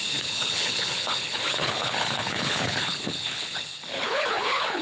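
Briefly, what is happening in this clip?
Clicks and knocks of a plastic food container being handled and closed.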